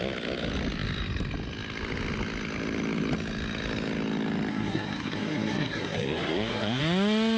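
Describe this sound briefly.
A two-stroke chainsaw cutting through wood, its engine pitch rising and dipping again and again as it bogs under load and is throttled back up.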